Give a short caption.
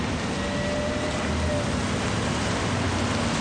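Outdoor wind on the microphone as a steady rumble and hiss.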